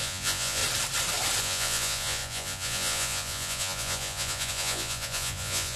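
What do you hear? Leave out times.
Banana leaves and a plastic glove rustling and crinkling as the leaves are folded around the dough, with a steady crackle throughout.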